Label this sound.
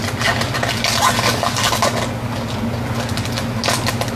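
card handling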